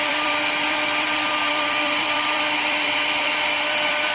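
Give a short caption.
Two 4.5 kW water-cooled spindles of a CNC router running together while carving relief into a wood board: a steady whine over the hiss of the bits cutting.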